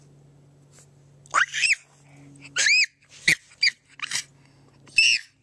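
A dog whining: about five short, high-pitched whimpers that rise and fall in pitch.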